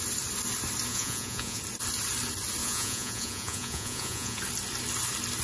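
Hot oil in a small pot steadily bubbling and sizzling as it deep-fries rice-flour- and cornstarch-coated squid strips, with more strips being dropped in.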